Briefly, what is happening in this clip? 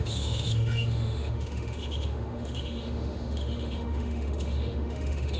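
Caged budgerigars and cockatiels chattering in quick, soft, high chirps.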